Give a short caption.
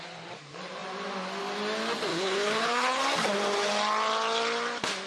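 Two hillclimb race cars, one after the other, accelerating hard up the course. Each engine revs up through the gears, its pitch climbing and dropping back at each quick upshift, with sharp cracks at some of the shifts. There is a brief quieter gap between the two cars.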